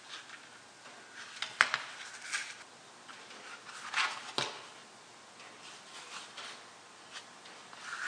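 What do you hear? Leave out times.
Handling noise of leather pieces being slid, lifted and set down on a wooden workbench: scattered light taps and rustles.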